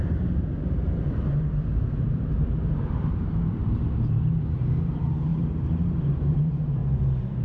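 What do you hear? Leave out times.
Road traffic alongside: the engines of passing and idling cars and other vehicles, a loud deep hum whose pitch rises and falls as vehicles move.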